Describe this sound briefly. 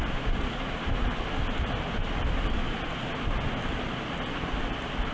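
Steady background noise of the recording: a low rumble with an even hiss, with no distinct events.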